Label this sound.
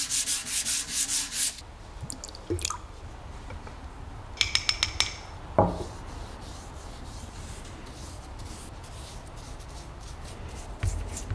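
sanding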